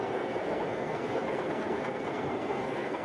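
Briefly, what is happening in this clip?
A long freight train of hooded wagons rolling past close by: a steady rumble with rapid clickety-clack of wheels over the rail joints.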